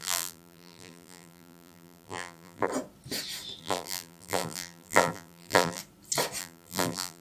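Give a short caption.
Kitchen knife chopping squid into small dice on a wooden cutting board.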